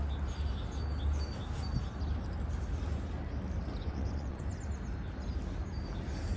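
Outdoor ambience: a steady low rumble with a noisy haze, and small birds chirping faintly now and then, with a short run of chirps about four seconds in.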